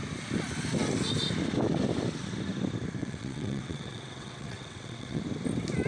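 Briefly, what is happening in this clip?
Wind buffeting a handlebar-mounted camera's microphone, with road rumble from a bicycle riding along a street.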